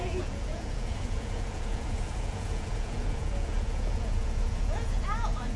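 City transit bus engine running with a steady low rumble. Brief voices come in near the end.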